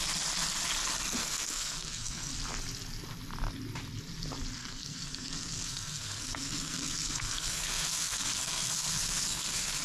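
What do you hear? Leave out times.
Steak searing in butter in a cast-iron skillet: a steady loud sizzle with a few sharp pops.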